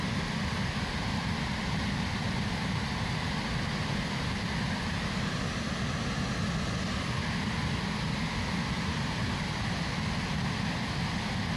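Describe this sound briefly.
Steady rush of water pouring over a dam spillway weir.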